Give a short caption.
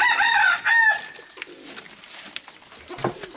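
Farmyard chickens: roosters crowing several times, with hens clucking in between.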